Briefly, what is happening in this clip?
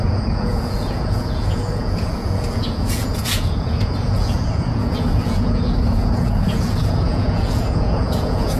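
Steady high-pitched chirring of insects outdoors over a low background rumble.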